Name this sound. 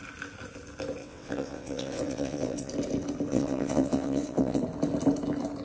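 water pouring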